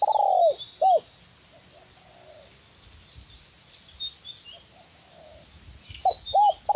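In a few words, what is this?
dove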